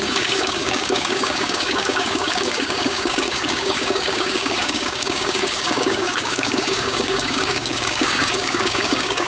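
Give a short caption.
Tap water pouring steadily into a plastic basin full of fish.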